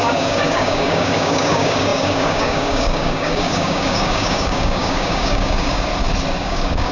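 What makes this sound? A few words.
rumble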